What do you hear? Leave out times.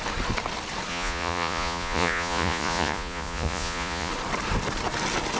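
Mountain bike descending a dirt trail: steady tyre and wind noise with a constant clatter of knocks and rattles from the bike over rough ground, and wind buffeting the microphone.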